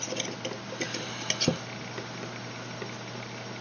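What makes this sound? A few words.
metal tool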